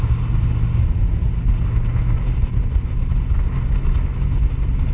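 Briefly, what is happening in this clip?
Sport motorcycle riding along at a steady cruise: the engine runs at a fairly even pitch under a heavy low rumble of wind on the bike-mounted microphone.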